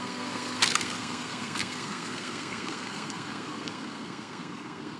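SUV pulling away and driving off, its engine and tyre noise slowly fading. Two sharp clicks come about a second and a half and one and a half seconds in.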